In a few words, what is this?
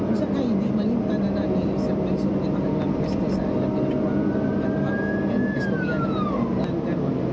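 excavator engine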